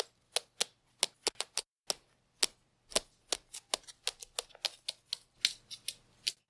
pigeon footsteps on parquet floor
Footsteps of a pigeon walking on a parquet floor.
Recording device: Pixel 4 XL
footsteps, walking, step, steps, hardwood, bird, walk, parquet, noise, floor, wood, feet, pigeon